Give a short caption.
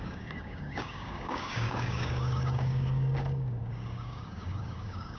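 Traxxas Slash 2WD RC short-course truck with a Castle 5600kv brushless motor driving and jumping on loose dirt.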